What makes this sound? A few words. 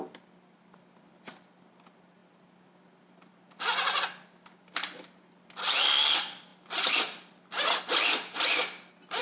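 drill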